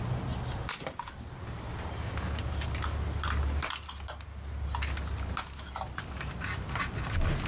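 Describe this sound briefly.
Plastic electrical connectors on the ignition coils being squeezed and pulled off by gloved hands: an irregular run of small sharp plastic clicks and rattles.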